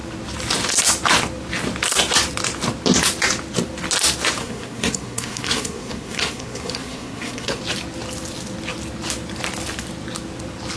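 Thick, glossy black slime, mixed with eyeshadow and glitter, being stretched, pulled apart and folded by hand, giving a run of sharp crackling clicks and pops. The pops come thick and loud over the first few seconds and thin out after that.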